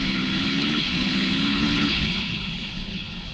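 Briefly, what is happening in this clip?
Motocross bike engines launching off the starting gate: the onboard bike revs hard and pulls through the gears, its pitch holding and stepping at each shift.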